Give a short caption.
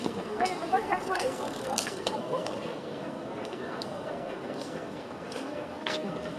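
Footsteps of many runners passing on a paved street, a continuous patter of shoe strikes.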